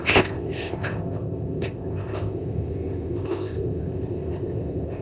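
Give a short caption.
Steady low electrical hum from running power equipment, overlaid by scraping, rustling and clicks of a handheld phone being moved about and footsteps.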